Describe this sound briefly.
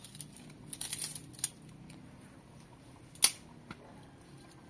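Dry sticks and brushwood rustling and crackling as they are handled.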